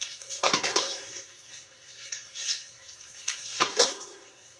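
Water poured from a plastic dipper over a small dog being bathed, splashing onto a tiled surface. It comes in two splashy bursts, about a second in and again near four seconds.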